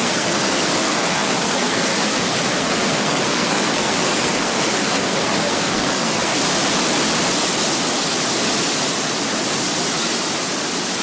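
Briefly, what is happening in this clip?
Flood-swollen Jinsha River rushing through the narrow Tiger Leaping Gorge.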